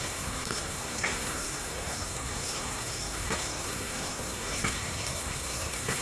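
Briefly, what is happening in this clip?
Crickets droning steadily at a high pitch.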